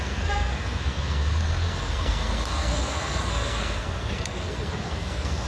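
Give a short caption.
Street traffic: cars, a van and a motorcycle passing close by, a steady low rumble of engines and tyres that swells a couple of times as vehicles go by.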